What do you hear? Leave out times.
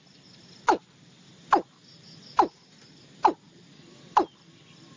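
Watercock calling.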